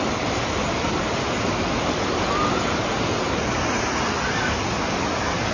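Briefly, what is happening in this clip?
River water rushing steadily over rocks in shallow whitewater rapids.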